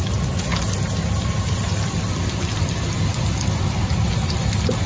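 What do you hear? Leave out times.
Pans of fish curry simmering and fish frying on a stovetop.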